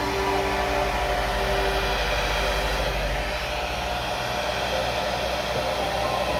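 Handheld hair dryer running steadily, blowing a continuous stream of air.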